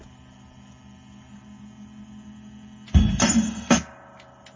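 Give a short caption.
Opening of a boom-bap hip-hop instrumental: a low steady hum.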